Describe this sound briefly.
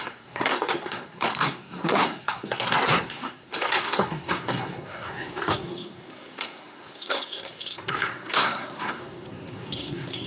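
Keys jangling and rattling with irregular sharp clicks of handling close to the microphone, and a door being opened and shut.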